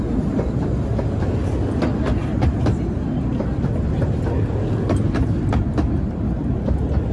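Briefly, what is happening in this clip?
A 15-inch-gauge miniature steam train arriving.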